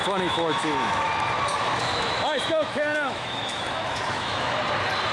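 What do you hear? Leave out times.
Steady din of a big hall full of volleyball games: many voices talking.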